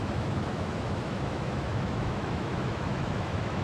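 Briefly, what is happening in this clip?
Slow river water flowing, a steady rushing noise.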